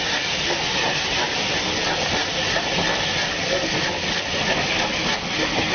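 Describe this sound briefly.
Steam locomotive hauling a train, with a steady hiss of steam and exhaust that grows gradually louder as it comes closer.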